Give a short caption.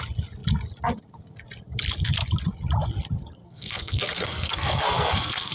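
Water sloshing and splashing.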